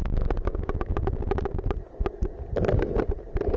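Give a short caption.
Muffled underwater rush and gurgle of a flowing trout stream, recorded by a camera dunked beneath the surface, with knocks and clicks from the water and handling against the camera.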